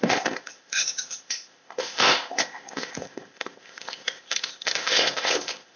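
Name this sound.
plastic wrapping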